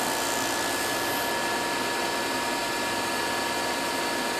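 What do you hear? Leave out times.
Mastercraft disc sander running steadily as a wooden lure body is pressed against the spinning abrasive disc, giving a constant grinding hiss over the motor's hum.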